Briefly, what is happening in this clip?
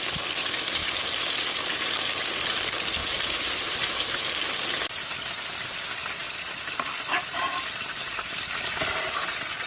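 Hamburger patties sizzling as they fry in oil in a pan, a steady hiss with scattered clinks and scrapes of a metal spatula. The sizzle jumps in level a few times.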